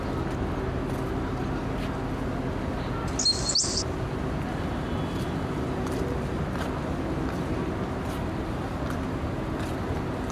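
Steady open-air background noise with a faint low hum; about three and a half seconds in, a bird gives two short, high, sharp chirps.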